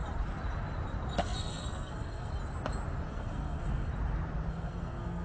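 Steady low rumble of a ride in a horse-drawn carriage, with a couple of faint clicks about a second and a half and two and a half seconds in.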